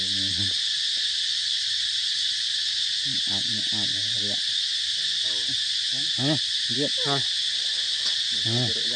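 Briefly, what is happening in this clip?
Steady, high-pitched drone of insects in the trees, running unbroken and louder than anything else.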